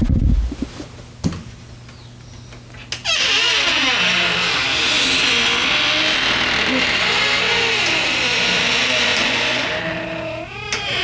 Sound effects > Objects / House appliances
Door squeaking / creaking
An old wooden door from a friend's house. It squeaks a lot when opening/closing. Recorded using a Zoom H4Essential with its native mic.